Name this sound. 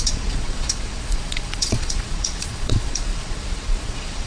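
computer mouse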